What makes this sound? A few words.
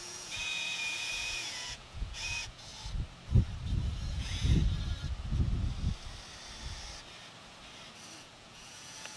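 RC excavator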